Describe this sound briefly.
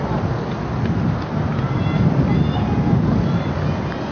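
Outdoor track-meet background noise.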